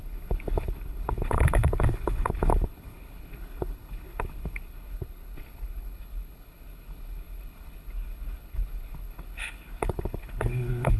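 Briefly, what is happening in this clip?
Mountain bike riding down a dirt forest trail: a steady rumble of wind on the microphone.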